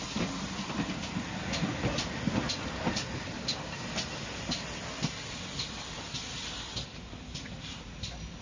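GWR 6400 class pannier tank locomotive passing close by, hissing steam, with a run of sharp clicks from its wheels on the track. The hiss drops about six and a half seconds in as the engine draws away.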